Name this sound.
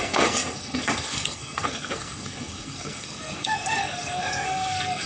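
rooster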